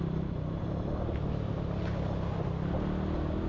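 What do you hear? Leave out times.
ATV engine running steadily while the quad is ridden, its pitch dipping and rising a little with the throttle.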